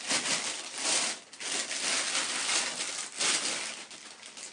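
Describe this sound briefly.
Clear plastic wrapping crinkling and rustling in irregular bursts as hands pull it off a hand air pump.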